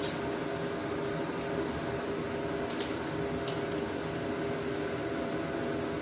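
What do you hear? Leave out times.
Steady appliance-like hum with a tone in it, such as a kitchen fan or stove, with a few light metallic clicks as a plate-lifter gripper takes hold of a hot plate in a wok steamer.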